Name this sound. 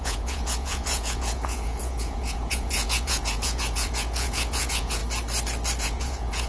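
sandpaper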